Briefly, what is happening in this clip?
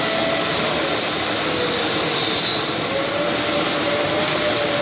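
Vertical milling machine running.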